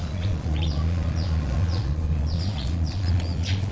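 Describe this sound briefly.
Small birds chirping.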